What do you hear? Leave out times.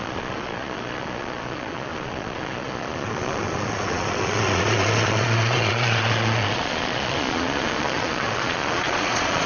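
Street traffic.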